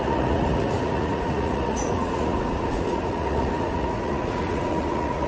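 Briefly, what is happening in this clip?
Chongqing Rail Transit express metro train running between stations, heard from inside the carriage: a steady rumble of wheels on rail with a thin high tone that edges slowly upward in pitch.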